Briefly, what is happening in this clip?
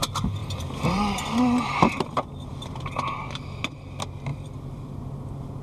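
Small objects being handled and rummaged through: irregular clicks, clinks and rustling scrapes, over a faint steady low hum.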